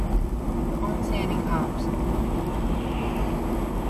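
Steady road and engine noise of a moving car, heard inside the cabin through a dash cam's microphone.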